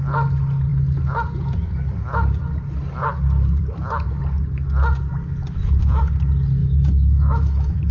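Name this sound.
waterfowl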